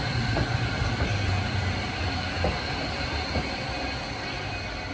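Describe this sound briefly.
Tokyo Metro Tozai Line electric commuter train running slowly past the platform. The steady rumble of its wheels on the rails carries a few scattered clicks over rail joints and a low hum, and the sound gradually fades.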